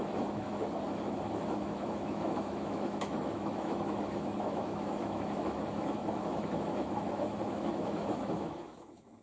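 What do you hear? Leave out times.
LG AiDD Steam front-loading washing machine taking in water during its final rinse.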